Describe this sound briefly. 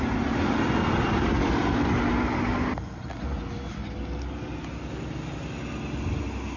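Mack garbage truck: its hydraulic arm system runs with a steady hum while setting a cart down.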